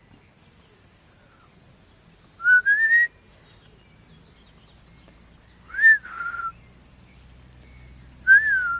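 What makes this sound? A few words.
whistle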